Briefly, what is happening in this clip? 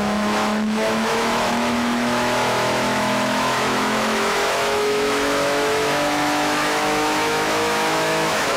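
Chrysler Hemi-6 265 inline-six engine, breathing through sidedraft carburettors, running loud on an engine dyno.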